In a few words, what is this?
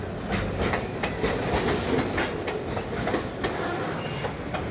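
freight train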